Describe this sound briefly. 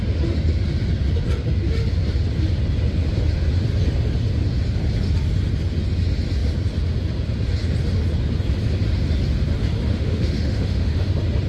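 Mixed freight cars of a CSX manifest train rolling past: steel wheels running on the rails in a steady low rumble.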